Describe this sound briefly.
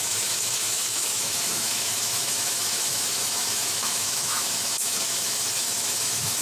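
Meat sizzling steadily in a frying pan on low heat, with a few light clicks of a spoon against a pot and plastic container.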